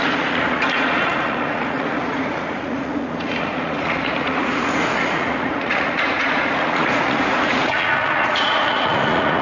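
Ice-rink sounds of a hockey drill: skates scraping the ice and sharp clacks of stick and puck, several in quick succession about two-thirds of the way in, over a steady low hum.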